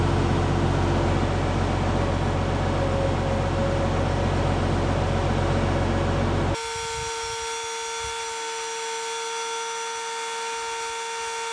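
Truck engine idling with a steady low hum. About six and a half seconds in, the hum cuts out suddenly and a steady electric motor whine from the linear actuator takes over as it drives the slide-out room frame out, stopping abruptly near the end when the idle hum returns.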